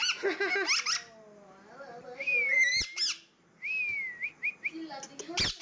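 Rose-ringed parakeet calling: several whistled notes that glide down and back up, a few shorter chirps, and a sharp squawk near the end.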